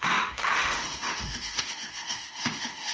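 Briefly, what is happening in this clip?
Wire balloon whisk beating a thin milk batter in a stainless steel saucepan, the wires scraping and rattling against the pan in fast, steady strokes.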